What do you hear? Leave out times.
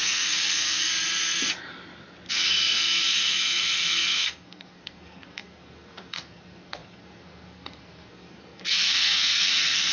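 Skil cordless drill running in three bursts.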